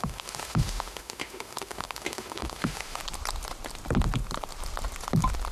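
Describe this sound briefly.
Rain with large drops of melting snow falling from the trees, tapping irregularly, with a few louder knocks.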